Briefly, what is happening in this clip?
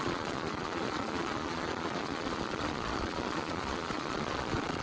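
Heavy rain falling steadily on surfaces, a dense, even hiss with no breaks.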